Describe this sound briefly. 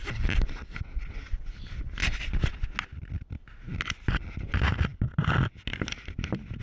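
Handling noise from a small camera being moved about and set into a model yacht's hull: irregular scrapes, knocks and bumps against the hull.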